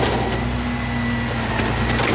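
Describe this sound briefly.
Diesel Amrep automated side-loader garbage truck working its arm: the engine revs up to drive the hydraulics and a whine rises, holds and falls through two lift-and-dump cycles. Sharp bangs come as the plastic recycling carts are shaken out into the hopper and set back down.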